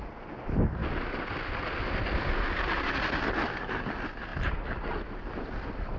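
Skis hissing and scraping over snow on a fast downhill run, with wind rumbling on the microphone.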